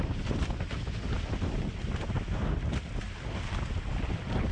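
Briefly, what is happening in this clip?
Wind buffeting the microphone of a camera mounted on a sailing catamaran, with water rushing past the hull and spray splashing over it. The wind rumble and spray hiss run steadily, with frequent short splashes through them.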